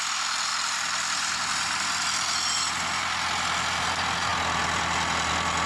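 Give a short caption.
Tractor engines running as tractors work a hayfield with a rake and a baler.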